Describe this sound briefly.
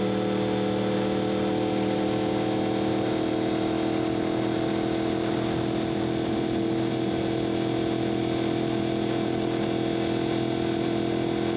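2015 Yamaha R1M's crossplane CP4 inline-four running through an Akrapovic exhaust at a steady, held warm-up idle, the revs kept up by a Race Tools warm-up device.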